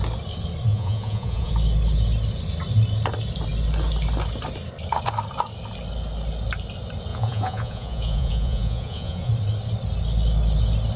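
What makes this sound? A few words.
toy stove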